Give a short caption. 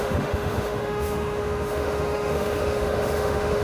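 Green Field Crop King 120 crawler combine harvester's 120 HP engine running steadily under load with a constant whine as the machine turns on its tracks.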